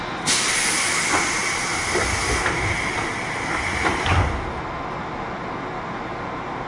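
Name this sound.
train air brake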